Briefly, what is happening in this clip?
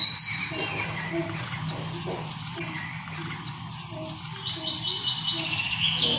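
Birdsong: several birds chirping and trilling in quick high calls over a faint low steady hum.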